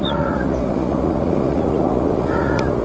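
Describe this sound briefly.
Steady distant jet roar of a Boeing 777-300 climbing away after takeoff, with crows cawing now and then and smaller birds chirping in quick bursts.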